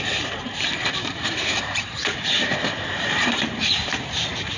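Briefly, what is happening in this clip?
Skateboard on hard 52 mm Bones STF urethane wheels rolling over concrete, with several sharp clacks as the board and trucks strike the ground.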